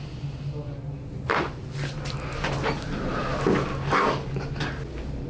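Joints in the neck and upper back popping during a chiropractic adjustment: a sharp first crack just under one and a half seconds in, then several more in a quick series over the next few seconds, over a steady low hum.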